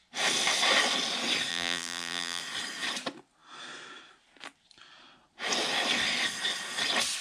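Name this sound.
air blowing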